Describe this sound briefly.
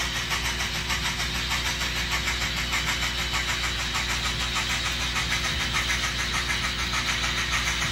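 N scale model trains running on the layout: the small motors and wheels on the track make a steady, unbroken mechanical running noise.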